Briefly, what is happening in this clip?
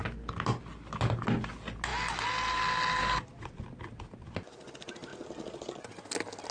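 Small cordless electric screwdriver with its housing open.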